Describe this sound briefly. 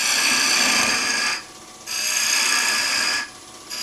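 Turning tool cutting a small wooden finial spinning on a wood lathe.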